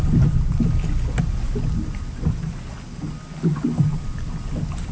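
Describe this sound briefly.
Low wind rumble on the microphone with water lapping at the boat's hull.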